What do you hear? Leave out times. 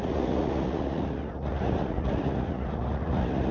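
Ram 2500 pickup truck engine running at a steady pitch under wind noise on the microphone.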